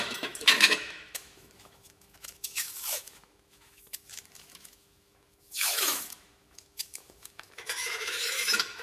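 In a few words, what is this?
exhaust pipe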